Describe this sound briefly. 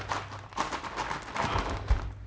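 Plastic and paper parcel wrapping crinkling and rustling in irregular bursts as the package is handled and its outer wrapping is pulled open.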